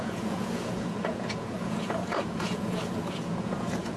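Two light clicks of small hardware being handled, the second, about two seconds in, sharper and louder, over a faint steady hum.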